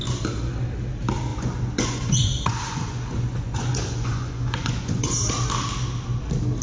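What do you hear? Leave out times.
Pickleball paddles hitting the hollow plastic ball and the ball bouncing on the hardwood gym floor: a run of sharp knocks, some from neighbouring courts, echoing in the large hall. There are a few short sneaker squeaks on the floor, over a steady low hum.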